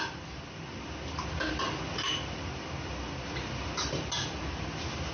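A spoon clinking against a glazed clay soup pot, about half a dozen short, sharp clinks spread out, over a steady low hum.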